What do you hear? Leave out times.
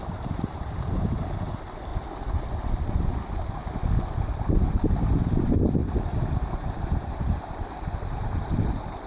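Floodwater gushing and running over muddy ground: a steady rushing noise.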